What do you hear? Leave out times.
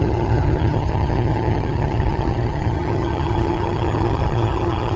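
Semi truck's diesel engine running as it pulls a lowboy trailer loaded with a combine slowly past, a steady low engine hum over road and trailer noise.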